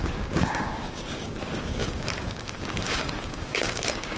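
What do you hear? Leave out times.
Hands handling a cross-stitch kit on a wooden table: paper and plastic packaging around bundled embroidery threads rustling, with several light knocks.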